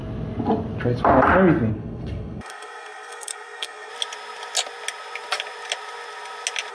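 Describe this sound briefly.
A JBL 2408H-2 compression driver and its replacement diaphragm being fitted together by hand.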